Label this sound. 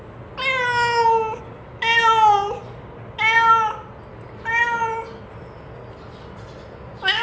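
cat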